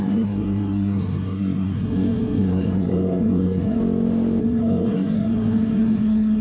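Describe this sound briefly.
Yamaha YZF-R125's 125 cc single-cylinder four-stroke engine running at a steady pitch while the bike is ridden, heard from on the bike.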